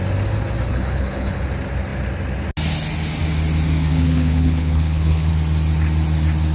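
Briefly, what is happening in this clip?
Engine of a pneumatic-tyred road roller running loudly and steadily with a deep, even hum.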